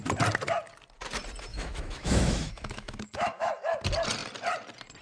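A dog barking and yipping in short bursts, with a heavy thud about two seconds in.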